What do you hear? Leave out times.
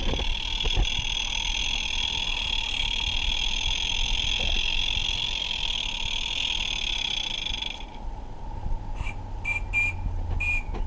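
Insects buzzing in a steady high-pitched chorus over a low steady rumble.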